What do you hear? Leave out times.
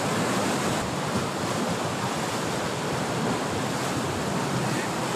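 Steady rushing noise of sea surf.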